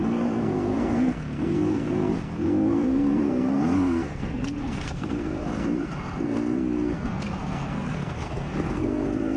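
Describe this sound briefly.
Racing engines revving hard, their pitch climbing and dropping again and again as they accelerate and back off, with more than one engine heard at once at times.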